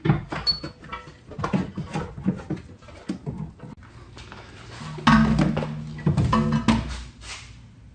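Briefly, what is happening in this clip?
Hand tools clicking and knocking on metal fasteners.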